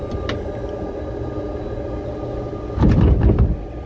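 The lid of a Glowforge Pro laser cutter being lifted open over a steady machine hum, with a click about half a second in. About three seconds in comes a short burst of several loud knocks and clatter.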